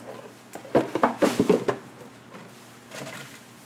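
Cardboard and plastic card-box packaging handled by hand: a quick cluster of knocks and crinkly rustles about a second in, then a fainter rustle near the end.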